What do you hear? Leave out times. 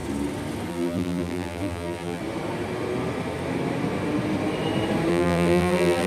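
A Class 315 electric multiple unit pulling away and accelerating. Its thyristor-controlled traction motors give several stacked whines that climb steadily in pitch.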